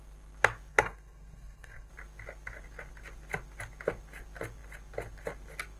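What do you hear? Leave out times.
Small screwdriver loosening the screws on a laptop's plastic base: faint, scattered clicks and taps of the driver and hands on the case, a few of them sharp, with stretches of light scratchy ticking as the screws are turned.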